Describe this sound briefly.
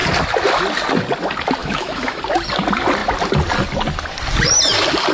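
Water splashing and churning as tethered smooth-coated otters swim and thrash in the river.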